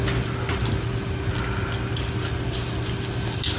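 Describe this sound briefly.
Kitchen shears snipping through a raw chicken's backbone.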